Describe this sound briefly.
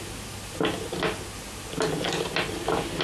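Light clicks and taps of a silver ring blank being pressed and worked around the die of a hand ring bending tool.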